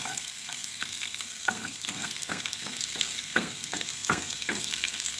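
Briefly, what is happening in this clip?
Chopped garlic sizzling in hot cooking oil in a non-stick frying pan, frying until golden, with a steady hiss. A wooden spatula stirs it, scraping and tapping against the pan in short, irregular strokes.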